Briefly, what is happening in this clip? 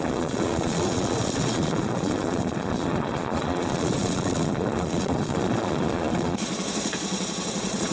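Wind buffeting the microphone over the rush of water along a sailing boat's hull, in gusts.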